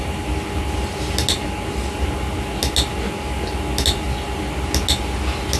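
Computer mouse clicking: about five clicks, each a quick double tick of press and release, a second or so apart, over near-silent room tone.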